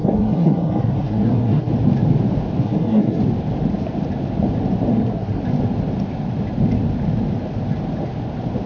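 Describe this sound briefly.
Thunder.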